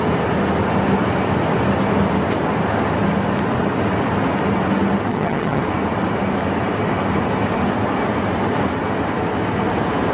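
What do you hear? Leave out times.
KiHa 40 diesel railcar pulling into the platform: a steady rumble of engine and wheels.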